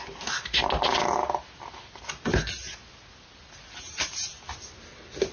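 Soft paper handling: pages of a glossy photo book riffled and turned, with a single dull knock about two seconds in as the book is closed or set down on the table, then a light papery rustle.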